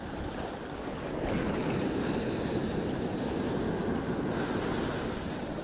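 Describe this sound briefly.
Rough ocean surf breaking and washing up the beach, a steady rush of water with wind buffeting the microphone.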